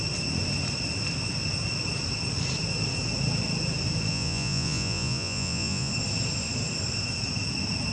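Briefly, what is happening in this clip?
Outdoor ambience.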